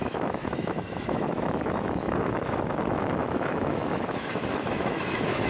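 Intermodal freight train's container and trailer cars rolling past at speed: steady, loud noise of steel wheels on rail, dotted with quick clacks and knocks.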